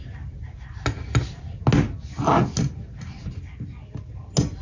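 About five sharp metallic clicks and taps as the partly disassembled Chris Reeve Large Sebenza's titanium handle and loose parts are handled and knocked together. The loudest click comes about two seconds in.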